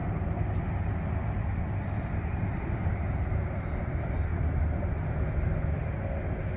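Steady road and engine noise of a minivan driving, with a constant low hum under it.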